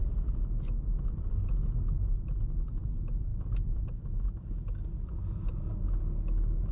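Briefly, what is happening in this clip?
Volkswagen Golf VII 1.6 TDI 110 hp four-cylinder diesel running on the move, with a steady low rumble of engine and tyres on the road.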